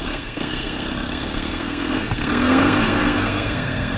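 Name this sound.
motorcycle engine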